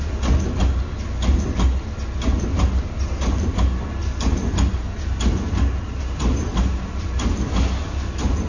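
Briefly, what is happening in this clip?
Automatic weld-mesh machine running: a steady low hum.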